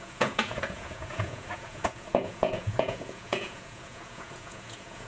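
A run of sharp clicks and taps from handling and cracking hen's eggs against a glass mixing bowl, over a steady sizzle of bacon bits frying in a pan.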